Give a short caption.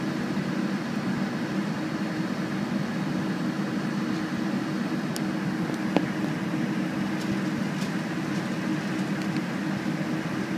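Steady cabin noise inside a Boeing 747-400 taxiing, with its engines at idle and the air conditioning humming low.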